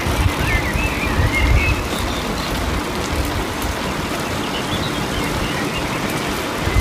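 Bicycle tyres rolling over a gravel road, a steady faint crunching hiss with low rumbling bumps from wind and jolts on the microphone. A few faint warbling bird chirps come in near the start and again about halfway.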